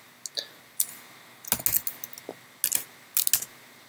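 Keystrokes on a computer keyboard: irregular, separate clicks coming in small bursts with short pauses between them, as a terminal command is typed.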